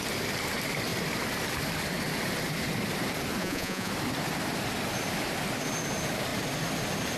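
Jungle stream rushing over rocks, a steady even wash of water. A thin, high steady tone joins about five seconds in.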